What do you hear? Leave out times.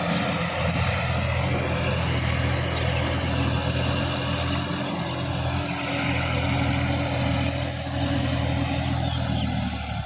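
Diesel engine of a Sonalika DI-50 RX tractor running steadily at a constant speed while it pulls a tillage implement through wet paddy-field mud.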